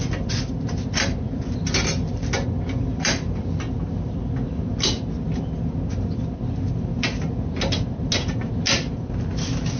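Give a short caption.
Irregular sharp metallic clicks and clanks of tools and brake parts being handled at a car's front wheel hub, over a steady low hum.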